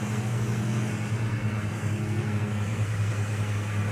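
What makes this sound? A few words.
lawn mower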